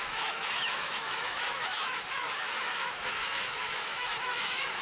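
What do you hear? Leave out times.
Penguin colony calling: a dense chorus of many overlapping, wavering calls, with a steady low rumble underneath.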